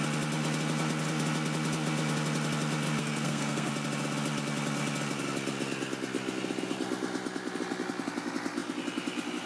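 Kawasaki KDX220R two-stroke single-cylinder engine running, held slightly above idle and then settling back to idle about halfway through, its beat turning more pulsing as the revs drop.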